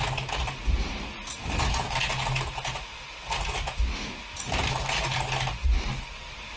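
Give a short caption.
Typing on a computer keyboard in short bursts of keystrokes with pauses between them, faint.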